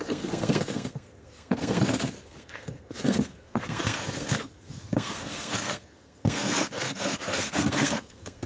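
Snow shovel scraping fresh snow off wooden deck steps in repeated strokes, several of them opening with a sharp knock of the blade against the boards.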